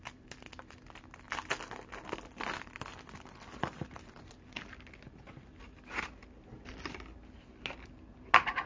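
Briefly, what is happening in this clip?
Scattered light taps and clicks of small plastic toy packaging being handled.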